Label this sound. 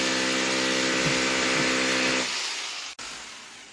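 power drill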